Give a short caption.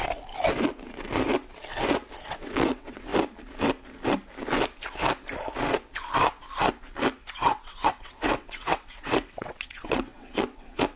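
Frozen passion-fruit ice being chewed and crunched in the mouth, close to the microphones.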